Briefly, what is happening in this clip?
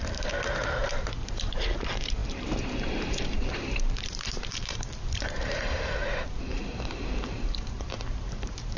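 Shells of sauce-coated cooked prawns cracking and crackling as they are pulled apart and peeled by hand, mixed with close-up chewing and crunching.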